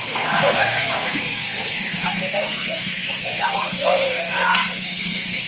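Steady rush of running water from the aquarium tanks' filters and outflows, with indistinct voices murmuring in the background.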